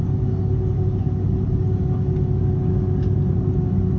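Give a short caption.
Airliner cabin noise while taxiing: the jet engines run as a steady low rumble with a held hum.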